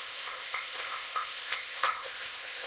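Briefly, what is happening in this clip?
Sliced carrots sizzling in oil in a frying pan while being stirred, a steady hiss.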